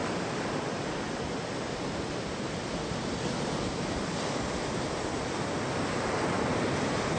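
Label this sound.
ocean waves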